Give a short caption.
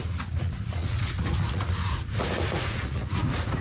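Cardboard packaging rustling and scraping, with a few knocks, as a cardboard shipping box is opened and handled.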